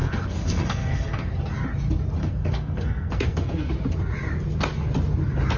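Crows cawing a few times over a steady low rumble of market noise, with a few sharp knocks, two of them the loudest sounds.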